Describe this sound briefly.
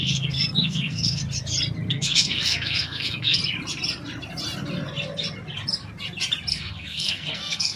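Birds chirping rapidly and continuously in quick, high chirps, with a low hum coming and going underneath.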